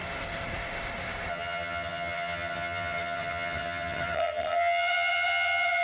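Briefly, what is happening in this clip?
Steam locomotive whistle from a small narrow-gauge tank engine.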